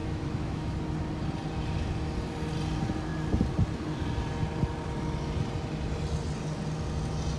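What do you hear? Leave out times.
Steady car noise heard from inside the cabin while driving: a low rumble with held tones, and a few short knocks.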